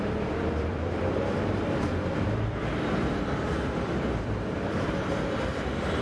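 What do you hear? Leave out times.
Volvo B9TL double-decker bus's diesel engine heard from inside the bus, pulling away and gathering speed, its drone slowly rising in pitch.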